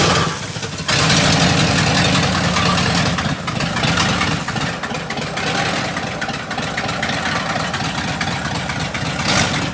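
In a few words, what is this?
engine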